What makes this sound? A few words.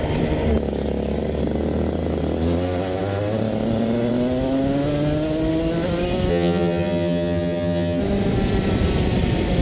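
kart engine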